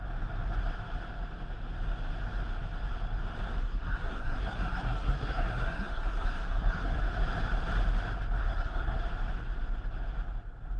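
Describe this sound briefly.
A vehicle's engine running while under way, with wind buffeting the microphone.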